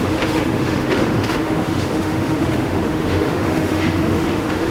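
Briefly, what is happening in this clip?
Hands handling wet napa cabbage, with faint soft squishes and rustles at irregular moments over a steady low hum.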